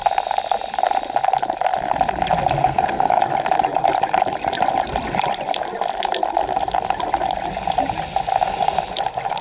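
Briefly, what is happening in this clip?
Scuba diver breathing through a regulator underwater.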